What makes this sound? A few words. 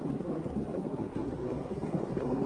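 car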